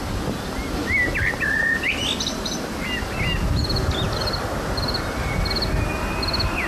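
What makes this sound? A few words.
birds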